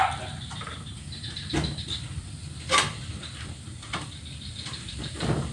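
A crow caws once at the start, followed by a few short, sharp knocks and taps, the sharpest about two and a half seconds in, over a faint outdoor background with faint bird chirps.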